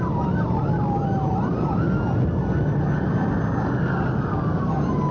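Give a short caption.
Police siren wailing in long, slow rising and falling sweeps.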